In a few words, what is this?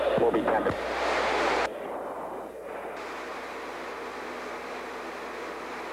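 jet cockpit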